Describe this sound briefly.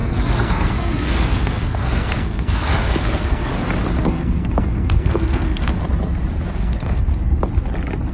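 Items being shifted and handled while rummaging through a dumpster.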